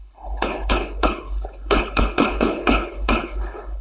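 A pen tip tapping and clicking on a hard writing surface as it writes: about ten short, sharp ticks, roughly three a second.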